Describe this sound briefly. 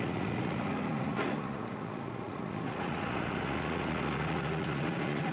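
Dodge Ram's 24-valve 5.9 L Cummins inline-six turbodiesel pulling under a heavy trailer load, heard from inside the cab.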